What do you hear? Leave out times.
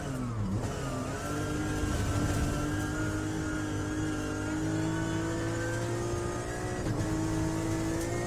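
BMW M3X rally car's engine heard from inside the cabin, running at high revs on full throttle.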